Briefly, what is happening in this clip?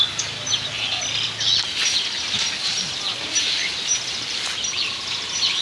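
Outdoor rural ambience with birds chirping and calling, many short high chirps and quick sweeps.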